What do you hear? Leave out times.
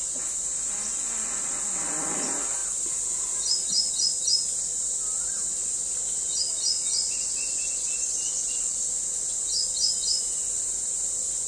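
Steady high-pitched insect drone with birds calling over it.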